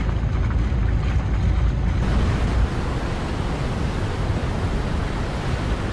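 Wind and road noise from a car driving along a forest road, with a heavy low rumble. About two seconds in it changes abruptly to an even, steady hiss.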